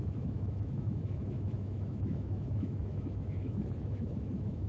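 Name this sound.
airplane cabin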